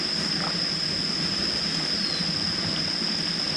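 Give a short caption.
Insects trilling in one steady, unbroken high tone.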